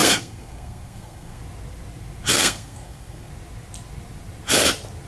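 A woman sniffling three times, about two seconds apart, as in crying.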